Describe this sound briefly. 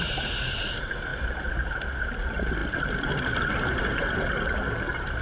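Scuba diver breathing through a regulator underwater.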